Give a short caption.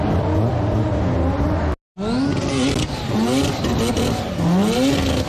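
Rotary-engined race cars revving hard through burnouts, the engine note wobbling up and down as the throttle is worked, with tyre squeal.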